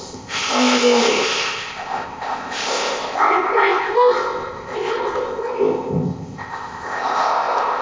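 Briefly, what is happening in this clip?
Children's voices talking and calling out in high-pitched tones.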